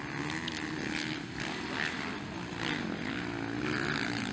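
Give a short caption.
Motocross bike engines racing on a dirt track, revving hard and easing off again and again, their pitch climbing and dropping with the throttle.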